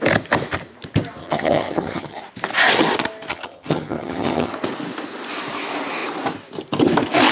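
A cardboard shipping case being opened by hand: flaps and tape torn back, then the inner cardboard boxes scraping and sliding out and being knocked down onto the table, in irregular rustles, scrapes and knocks.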